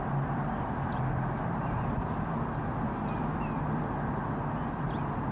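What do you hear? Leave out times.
Steady hum of distant traffic, with a few faint bird chirps over it.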